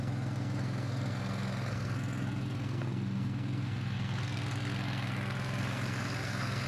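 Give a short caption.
Husqvarna ride-on mower's engine running at a steady speed, a low even hum that holds throughout.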